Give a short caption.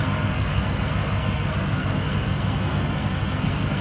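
Engine of a truck-mounted Geoprobe direct-push rig idling, a steady low hum that holds even throughout.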